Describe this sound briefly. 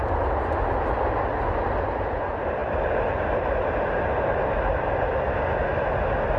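Freight train rolling past: a steady, loud roar of steel wheels on rail and moving freight cars, with a mid-train distributed-power locomotive passing among the cars.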